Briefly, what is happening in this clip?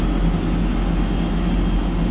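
2005 GMC C5500 truck engine idling steadily, heard inside the cab, with its dump-body hydraulic pump engaged.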